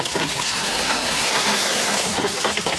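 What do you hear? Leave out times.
Quarter-sized hail pelting the road, grass and puddles in a dense, steady clatter of small impacts.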